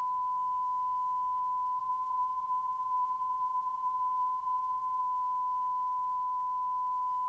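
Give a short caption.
Television station's test-card tone.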